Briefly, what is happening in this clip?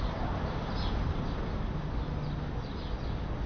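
Steady rumble of city street traffic.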